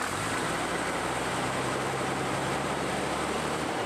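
First-generation Dodge Ram's 5.9 Cummins 12-valve diesel, just fired up, idling low and steady after its injection-pump idle screw was backed off to cure a runaway-like high idle. The engine note stops near the end.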